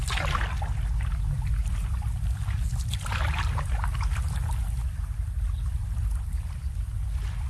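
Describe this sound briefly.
Harbour water lapping and splashing against moored boats over a steady low rumble.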